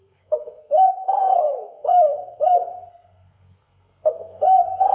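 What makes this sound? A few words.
dove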